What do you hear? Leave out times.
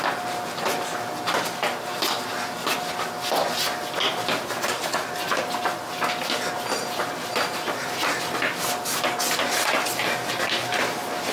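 A dancer's sneakers stepping, stamping and scuffing on a hard storage-room floor.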